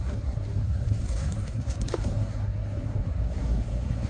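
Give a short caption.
Low, steady rumble of a car driving, heard from inside the cabin.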